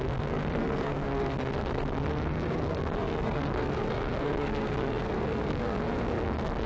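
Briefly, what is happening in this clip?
Motor and propellers of a small radio-controlled aircraft, heard close up from its onboard camera: a loud, steady whine over a constant hum, hard enough to distort.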